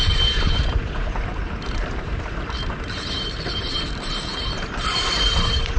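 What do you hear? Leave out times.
Fishing reel being cranked as line is wound back in: a steady mechanical whirr with a faint ratcheting click from the reel's gears.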